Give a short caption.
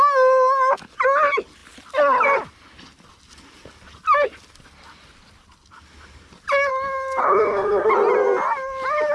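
A pack of Ariégeois scent hounds baying.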